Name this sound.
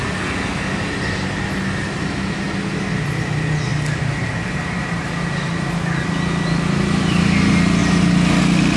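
vehicle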